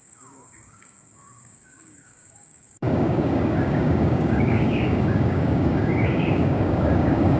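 For about three seconds, birds calling with short sweeping notes over a steady high insect trill. Then, after a sudden switch, loud wind buffeting the microphone over surf washing on the shore, with birds chirping twice.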